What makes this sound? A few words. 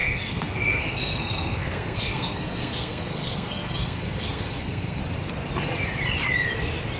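bird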